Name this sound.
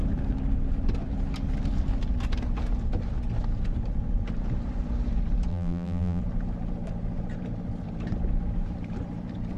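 outboard motor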